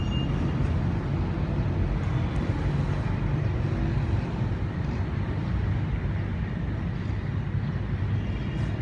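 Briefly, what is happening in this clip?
Steady low rumble of street traffic, with no single event standing out.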